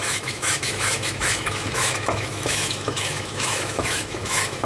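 Wooden spatula stirring a thick tomato and onion sauce in a metal pot, in repeated short scraping strokes, with a few sharp knocks of the spatula against the pot.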